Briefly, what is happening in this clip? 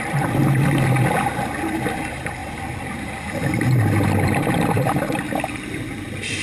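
Scuba breathing through a regulator underwater.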